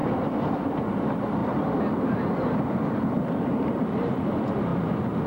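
Steady engine and road noise heard from inside a moving vehicle, a continuous rumble with a low hum.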